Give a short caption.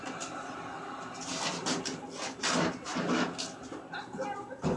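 Plastic packing pieces and refrigerator shelves being handled inside a new refrigerator: irregular rustling, crinkling and light clattering.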